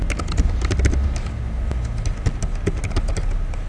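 Typing on a computer keyboard: quick, irregular key clicks over a low steady hum.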